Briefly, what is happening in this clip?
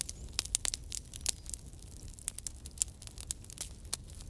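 Wood bonfire burning, the logs crackling and popping in frequent, irregular sharp snaps over a steady low rumble.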